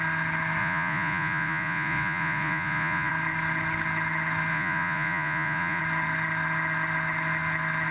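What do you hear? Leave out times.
Skywalker V3 RC plane's electric motor and propeller running at a steady cruise throttle, a constant whine made of several unchanging tones. It is heard up close through a camera on the airframe.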